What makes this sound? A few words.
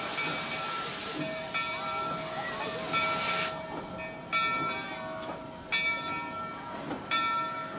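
steam locomotive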